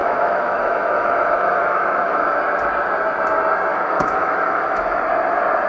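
Gauge 1 model diesel railcar, a Märklin VT 04.5, running along the track: the steady hum and rolling of its motor and wheels on the rails, with a single click about four seconds in.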